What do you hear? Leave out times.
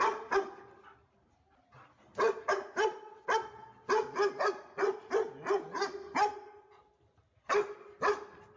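A dog barking in runs of short, sharp barks with pauses between.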